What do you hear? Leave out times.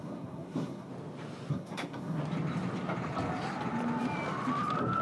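E233 series electric train heard from inside the motor car.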